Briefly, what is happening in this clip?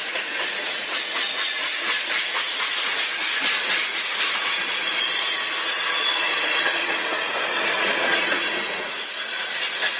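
Freight train cars rolling past close by, their steel wheels clicking rapidly over rail joints over a steady rolling rush of noise.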